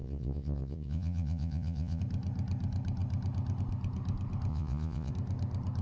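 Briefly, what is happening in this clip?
A motorcycle's V-twin engine idling steadily, with an even low beat, plausibly the 2000 Honda Shadow Spirit 1100 parked on the shoulder.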